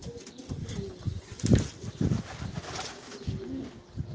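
Breeding pigeons cooing, with a few louder low thumps mixed in.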